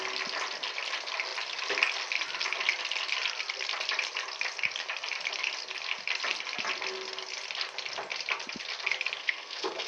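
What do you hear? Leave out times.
Chicken pakoras deep-frying in hot oil in a steel wok: a steady sizzle with fine crackling throughout.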